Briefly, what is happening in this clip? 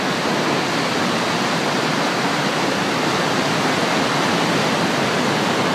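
Ocean surf breaking on a sandy beach, heard as a steady, even wash with no separate crashes.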